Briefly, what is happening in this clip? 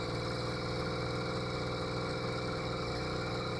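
An 80cc two-stroke motorized-bicycle engine kit running under way, a steady engine note.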